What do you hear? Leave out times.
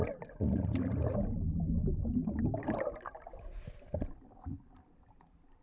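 Muffled underwater rushing and gurgling of a swimmer's kicks and rising air bubbles, heard through a camera's waterproof housing below the surface. It comes in two long loud stretches with a quieter spell between them.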